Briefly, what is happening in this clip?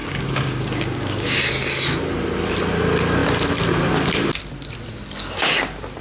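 Close-miked eating sounds of a man eating rice and chicken gizzard curry by hand: wet chewing with many short crunchy bites and clicks.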